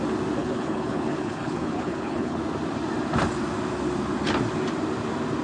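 JCB 3DX backhoe loader's diesel engine running steadily under load as the backhoe arm works. Two sharp knocks come about a second apart, a little past the middle.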